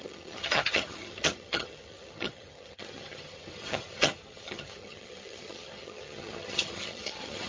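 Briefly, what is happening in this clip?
Hands and a paper towel wiping down a diesel engine's metal casing: a dozen or so scattered light knocks, clicks and rustles, over a faint steady hum.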